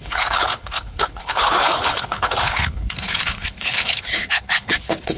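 Scraping and clicking handling noise as plastic toy figures and the phone are moved about over paving stones. Near the end comes a short voice sound whose pitch rises and then falls.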